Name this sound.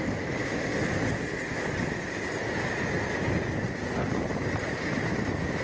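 freight train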